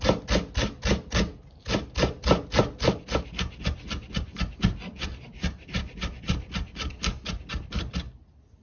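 Kitchen knife chopping sliced green onion (negi) into finer pieces on a wooden cutting board, in quick, even strokes about five a second. There is a brief pause about one and a half seconds in, and the chopping stops shortly before the end.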